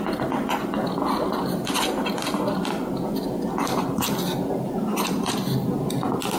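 reMarkable 2 stylus nib writing on the tablet's textured e-ink screen: faint squeaks and small ticking pops with each stroke. It sounds more like a marker on a whiteboard than a pencil on paper.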